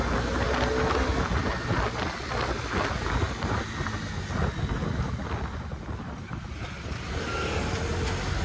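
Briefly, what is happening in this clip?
Bajaj Dominar 250's single-cylinder engine accelerating under a rider.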